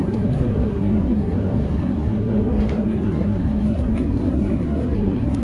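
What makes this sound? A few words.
background noise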